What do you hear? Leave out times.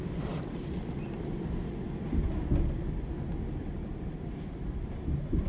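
Subway train running, heard from inside the car: a steady low rumble.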